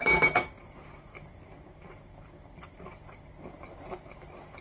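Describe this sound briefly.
Metal spoon clinking against a glass bowl of oat-cluster granola and milk as the hard clusters are broken up.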